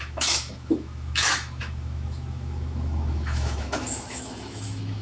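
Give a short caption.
DSLR camera shutter firing.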